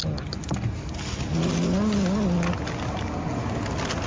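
Cat making a low, wavering growl for about a second in the middle, with a shorter one at the start, among stray cats crowding over food. A few light taps come in between.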